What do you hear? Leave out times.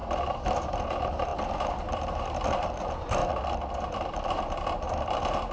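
Wire shopping cart being pushed along a store floor, its wheels and basket rattling steadily, with a few sharper knocks.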